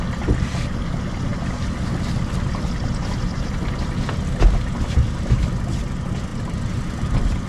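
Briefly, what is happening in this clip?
Boat motor running steadily at trolling speed, with scattered short knocks and a few low thumps.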